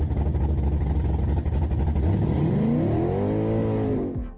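Race car engine running with a rapid pulsing beat, revving up once about two and a half seconds in and dropping back, then cutting off suddenly near the end.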